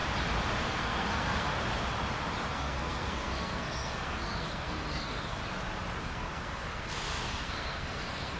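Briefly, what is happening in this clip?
Outdoor ambience: a steady low background rumble with small birds chirping now and then in short high notes.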